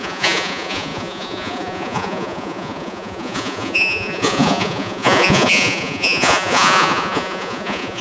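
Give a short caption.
Badminton rally.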